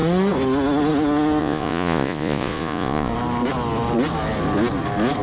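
Yamaha YZ250 single-cylinder two-stroke motocross engine revving hard under riding load. Its pitch climbs sharply just after the start and holds high for over a second. It then drops and rises again and again as the throttle is rolled on and off.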